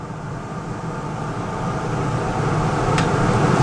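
Laars Mascot FT gas-fired boiler running while firing, a steady rushing of its burner and combustion blower that grows gradually louder, with two small clicks near the end.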